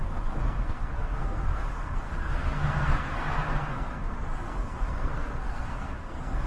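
Steady road noise and engine hum of a vehicle cruising on a multi-lane expressway, briefly louder about three seconds in.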